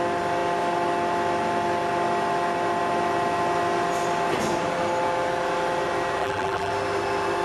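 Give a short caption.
Shisha charcoal briquette press running: a steady mechanical hum with several held tones.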